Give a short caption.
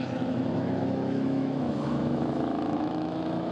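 Several racing car engines at once on a circuit, their pitch climbing and dropping in overlapping sweeps as the cars accelerate, shift gear and brake through the corners.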